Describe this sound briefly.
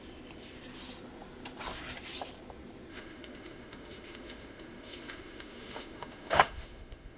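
Large sheets of scrapbook paper being turned by hand, with crisp rustling and crinkling of the clear plastic wrapping. One sharp snap.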